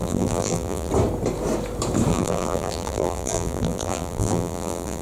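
Hands picking through a bowl of small raw fish: soft wet handling with irregular light taps and clicks, the sharpest about three seconds in, dying away near the end.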